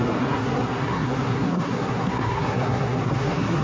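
2005 Dodge Magnum R/T's 5.7-litre Hemi V8 idling steadily through a Flowmaster American Thunder exhaust, a low even sound heard from inside the cabin with the windows down.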